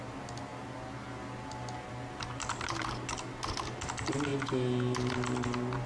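Computer keyboard typing: a single click near the start, then a quick run of keystrokes in the second half.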